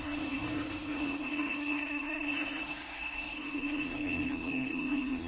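Water-cooled chiller running: a steady machine hum with constant high-pitched whining tones over it.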